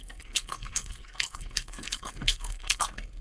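A person chewing crispy sauced fried chicken (yangnyeom chicken) close to the microphone: irregular crunching and wet mouth clicks.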